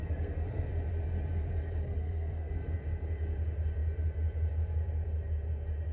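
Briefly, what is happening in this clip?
Two CSX diesel locomotives running light, without a train, pass close by with a steady low engine drone that grows louder as they go past.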